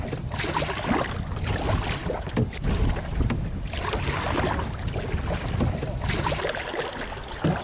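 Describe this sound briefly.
Canoe paddles dipping and swishing through calm river water in repeated strokes, with a few sharp knocks. Wind buffets the microphone throughout.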